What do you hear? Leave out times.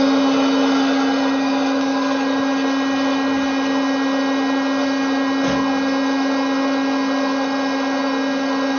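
Hot-air popcorn maker running.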